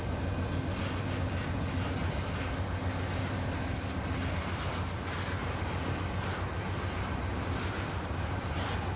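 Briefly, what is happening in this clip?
Freight train of tank cars rolling past at close range: a steady, loud low rumble with steel wheels clattering over the rail joints.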